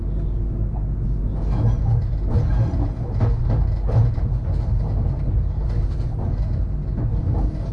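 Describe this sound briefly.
Sydney Trains Millennium electric train heard from the driver's cab while running: a steady low rumble with a held motor hum.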